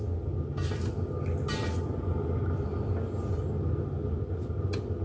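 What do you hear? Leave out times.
Pottery wheel running with a steady low rumble and hum while a tall jug of wet clay is thrown on it. Irregular sharp clicks and taps come from hands and a wooden rib working the spinning clay.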